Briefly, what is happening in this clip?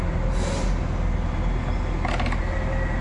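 JCB backhoe loader's diesel engine running steadily while its boom lifts and shifts a tree.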